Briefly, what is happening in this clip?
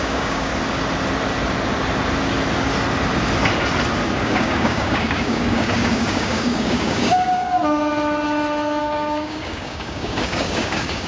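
Indian Railways electric locomotive horns over the noise of a passing freight train. Two chord-like horn blasts come early.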